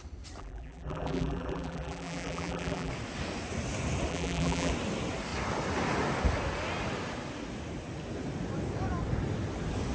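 Ocean surf breaking on a sandy beach, the waves washing up and drawing back. It starts about half a second in and grows loudest near the end.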